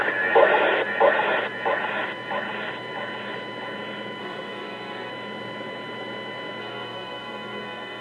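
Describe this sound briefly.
Online police scanner feed.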